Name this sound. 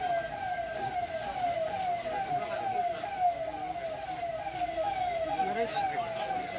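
siren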